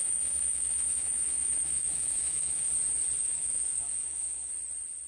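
A loud, steady, high-pitched insect drone over the hiss of heavy rain and low traffic rumble on a wet road, the drone fading away over the last second.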